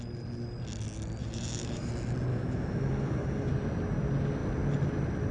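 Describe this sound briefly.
Electric motor and propeller of a radio-controlled model plane running steadily in flight, with wind rush, heard from the onboard camera.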